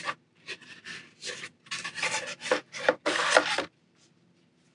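Painting board with watercolour paper scraping and sliding across a tabletop as it is turned around, in several rubbing strokes, the last and loudest one ending about four seconds in.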